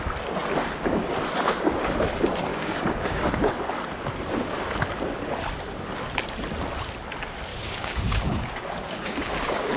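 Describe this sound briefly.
Steady rush of river water, with gusts of wind rumbling on the microphone now and then and small splashy ticks throughout.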